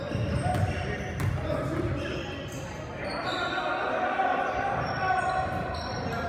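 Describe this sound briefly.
Basketball bouncing on a hardwood gym floor during play, with players' voices calling out, all echoing in a large gymnasium.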